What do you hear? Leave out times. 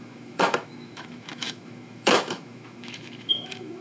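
Sharp clicks and knocks from a hand handling the recording device close to its microphone.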